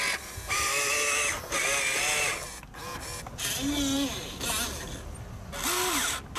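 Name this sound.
RC excavator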